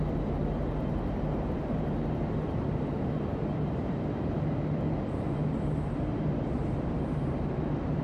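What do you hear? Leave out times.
V/Line diesel locomotive engine running steadily, a loud continuous drone with a strong low hum.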